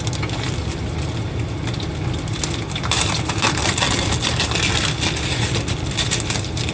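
Plastic packet of gyoza wrappers crinkling and rustling as hands open it and pull out a wrapper, a crackly run starting about two and a half seconds in, over a steady low hum.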